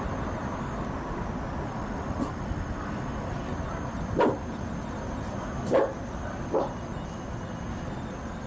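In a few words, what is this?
dog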